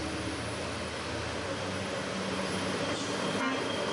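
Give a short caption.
Heavy Isuzu Giga diesel crane trucks labouring uphill under load.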